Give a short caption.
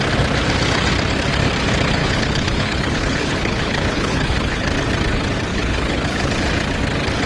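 Engines of small vintage grey Ferguson tractors running steadily as they pull mounted ploughs through the stubble, the sound shifting a few times between clips.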